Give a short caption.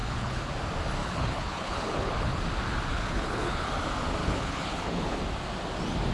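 Steady road traffic from a busy avenue below, mixed with wind rumbling and buffeting on the microphone.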